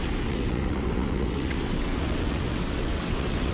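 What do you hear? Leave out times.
Steady rush of water pouring over a waterfall close by, a constant loud noise with a few faint clicks in it.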